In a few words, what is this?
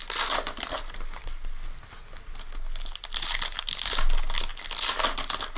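card pack wrapper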